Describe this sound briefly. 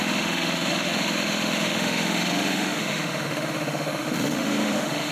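Freshly rebuilt Honda GCV160 single-cylinder lawn mower engine running silky smooth just after its first start, with its speed set by hand at the throttle linkage. The engine note is steady.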